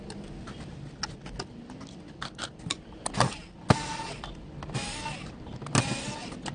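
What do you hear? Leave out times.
Electric screwdriver driving screws out of the speaker's circuit board.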